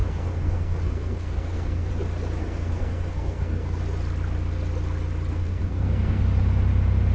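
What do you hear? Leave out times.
Narrowboat's engine running steadily under way, a low drone.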